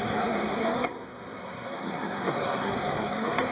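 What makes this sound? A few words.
brake caliper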